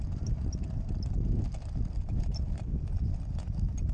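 Footsteps on loose rock and gravel: a run of short knocks and crunches, with wind rumbling on the microphone.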